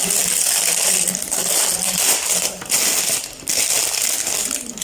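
Plastic packaging crinkling and rustling as it is handled, busiest for the first three seconds or so and then dying down to a few quieter rustles.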